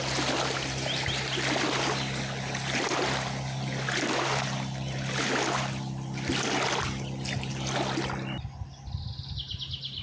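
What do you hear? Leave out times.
Motorboat engine running steadily as the boat passes on the river.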